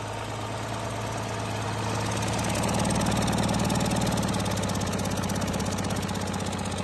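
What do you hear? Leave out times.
Cummins 6BTAA-190, a 5.9-litre inline-six turbo diesel, running: idling.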